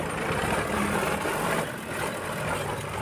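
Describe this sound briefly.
Diesel engines of a backhoe loader and a farm tractor running steadily, their pitch shifting a little as they work, with scattered short knocks and clanks. The sound changes abruptly a few times.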